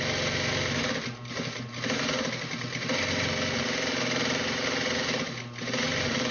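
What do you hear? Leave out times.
Consew 230 industrial straight-stitch sewing machine stitching garment fabric in several runs with a few short pauses. It is driven by a clutch motor fitted with a small pulley, so it runs well below its top speed, over the motor's steady hum.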